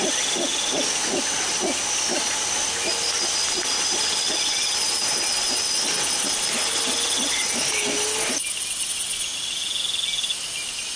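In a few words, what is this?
howler monkey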